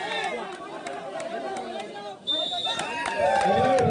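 Crowd of kabaddi spectators shouting and chattering, many voices over one another. About halfway through a brief high steady tone cuts in, and the loudest part is a held tone near the end.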